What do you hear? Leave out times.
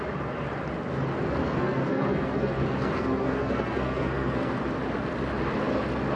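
Steady low engine drone holding a few pitches, over an even rushing noise.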